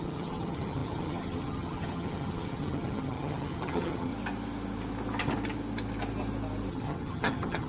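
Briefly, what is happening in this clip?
JCB backhoe loader's diesel engine running steadily under load while the front bucket works.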